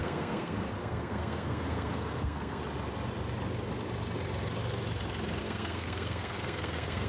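Steady road-traffic street ambience: a low engine hum under an even rush of traffic noise. The sound changes near the end.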